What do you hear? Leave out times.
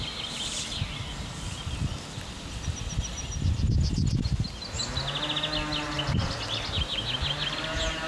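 Outdoor background of birds trilling and chirping in quick high runs, over a faint wavering hum.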